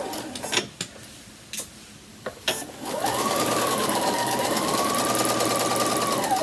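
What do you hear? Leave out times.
Domestic sewing machine stitching in two runs.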